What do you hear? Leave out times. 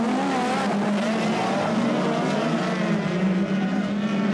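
A pack of midget speedcar engines running together at low to moderate revs, their pitch wavering up and down as the cars circle slowly on the dirt track.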